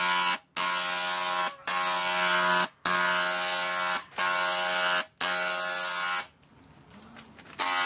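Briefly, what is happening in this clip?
Electric handheld paint spray gun buzzing as it sprays.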